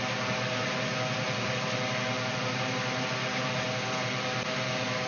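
Steady hiss with a faint low hum underneath, unchanging throughout, with no distinct knocks or strokes standing out.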